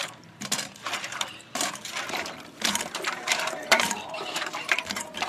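Hands stirring and rubbing cut screw pine fruit pieces in water in a metal bowl: irregular splashing, with the firm wet pieces clacking against each other and the bowl.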